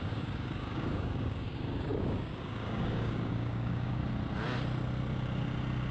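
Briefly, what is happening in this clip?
Dirt bike engine running while riding, heard from the rider's seat, its pitch rising and falling a few times as the throttle opens and closes.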